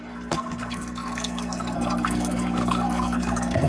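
Aquarium water running and splashing, growing louder as it is heard up close, over a steady hum from the tank's equipment. A sharp knock comes about half a second in and another near the end.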